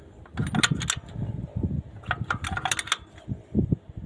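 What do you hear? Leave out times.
Metal hand tools and engine parts clicking and clinking in irregular bursts during excavator injector work, with duller knocks and handling noise at times.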